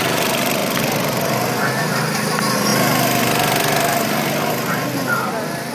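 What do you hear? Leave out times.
Go-kart engines running as the karts lap the track.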